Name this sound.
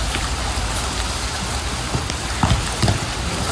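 football kick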